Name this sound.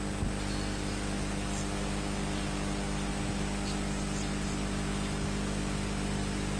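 mains hum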